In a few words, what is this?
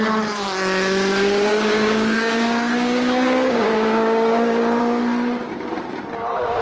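race car engine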